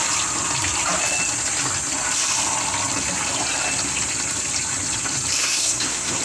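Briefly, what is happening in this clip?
Water pouring from a small plastic watering can onto plants and soil.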